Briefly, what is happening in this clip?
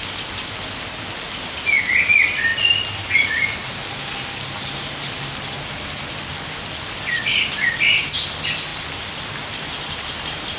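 Light rain falling steadily through trees.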